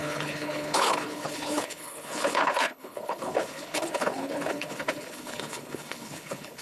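Footsteps walking through a temporary tent walkway, over wooden boards and up concrete steps: irregular knocks and scuffs, with two louder thumps about a second and two and a half seconds in. A steady hum is heard for about the first second.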